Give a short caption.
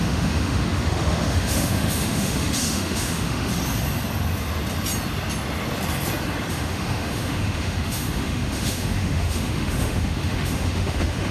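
Freight train of mixed cars rolling steadily past.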